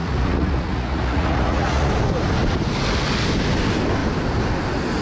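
Sea surf surging and breaking against coastal rocks, with wind buffeting the microphone in a low rumble. A wave crash swells about two and a half seconds in.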